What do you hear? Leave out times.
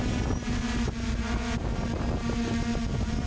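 The six electric motors and propellers of a DJI F550 hexacopter humming, close up, with wind buffeting the microphone.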